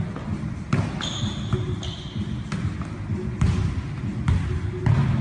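A football being kicked and bouncing on a hardwood gym floor, about once a second, each thud echoing around the large hall.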